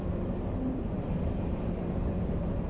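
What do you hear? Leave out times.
Inside a 2022 New Flyer Xcelsior XE40 battery-electric city bus under way: steady road and tyre rumble with an electric whine held at one pitch.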